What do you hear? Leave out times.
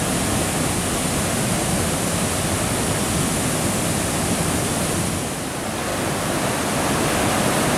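Waterfall and river in spate after heavy rain.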